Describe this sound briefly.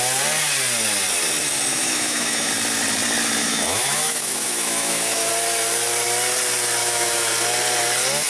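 Stihl two-stroke chainsaw running hard while cutting a log, its engine pitch sagging and recovering several times as the chain bites into the wood and clears it.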